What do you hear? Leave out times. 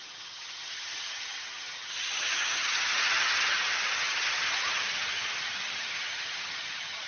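Gentle waves washing onto a sandy beach.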